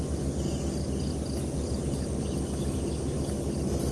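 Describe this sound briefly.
Night insects chirping in a steady, regular high pulse, over a low, steady background rumble.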